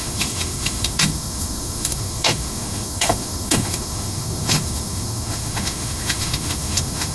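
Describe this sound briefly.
Irregular sharp metallic clicks and clinks of a hand tool and loose 10mm nuts as the nuts holding a car door's window regulator are worked off, some clicks in quick pairs, over a steady background hiss.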